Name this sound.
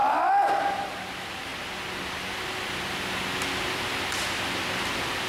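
kendo bout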